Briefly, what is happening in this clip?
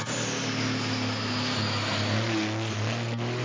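Scania race truck's diesel engine revving hard at full throttle as the truck accelerates past, with a high whistle that climbs.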